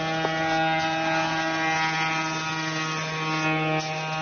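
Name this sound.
spray gun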